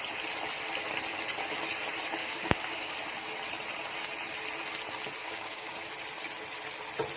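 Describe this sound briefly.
Canned tuna and eggplant sizzling steadily in a frying pan.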